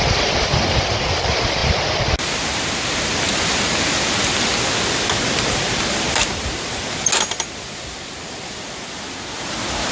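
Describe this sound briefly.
River Ribble rushing over rocky rapids: a steady, even rush of fast water.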